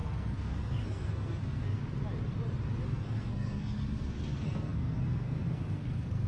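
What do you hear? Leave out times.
Steady low rumble of road traffic close by, with faint voices in the background.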